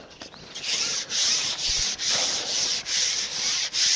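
Fishing pole being fed out hand over hand, rubbing in an even rhythm of about three strokes a second that starts under a second in.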